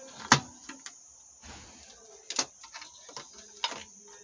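A handful of sharp, irregular clicks and light knocks from a power amplifier's wire-harness plugs and circuit board being handled and unplugged as the channel board is taken out.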